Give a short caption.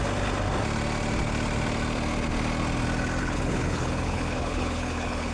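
BMW R 1250 GS Adventure's boxer-twin engine running steadily as the bike rides along, with wind noise rushing over the microphone.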